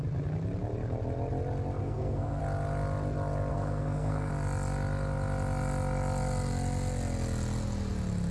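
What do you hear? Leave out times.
ATV engine running under load while wading through deep muddy water.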